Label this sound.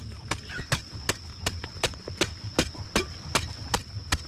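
hoe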